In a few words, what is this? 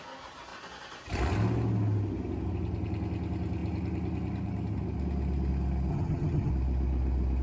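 car engine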